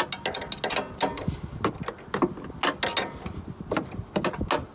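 Ratchet wrench clicking in short, irregular runs as the nut on top of a Bilstein 6112 coilover's shock shaft is tightened, drawing the damper up against its spacer.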